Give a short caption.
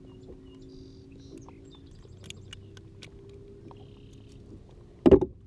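Small clicks and knocks of a white bass being handled and a lure worked out of its mouth over a plastic kayak deck.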